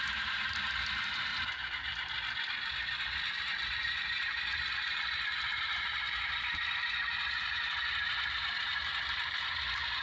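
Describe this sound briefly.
HO scale model freight train pulled by an Atlas ALCO diesel running on the track: a steady mechanical rattle and clatter of small wheels, motor and gears.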